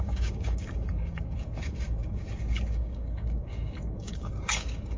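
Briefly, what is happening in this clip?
A person chewing and biting into soft tacos close to the microphone, with wet mouth sounds and a few small clicks and scrapes from handling the food.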